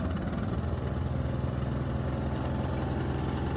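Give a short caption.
Pecan cleaner starting up.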